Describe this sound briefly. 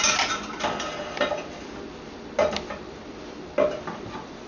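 Knife cutting strawberries on a cutting board.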